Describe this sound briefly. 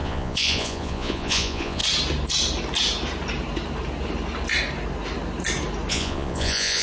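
Chopsticks clicking and tapping as they pick through a tray of stir-fried instant noodles and sausage slices: scattered faint clicks over a low steady hum.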